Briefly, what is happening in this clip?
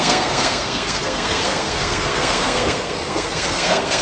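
Loaded double-decker car carrier freight wagons rolling past, wheels clattering over the rail joints.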